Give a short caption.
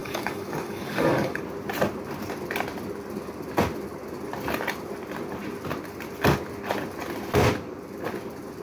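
Handling noise: scattered rustles and light knocks from cloth brushing and things being moved close to a phone microphone.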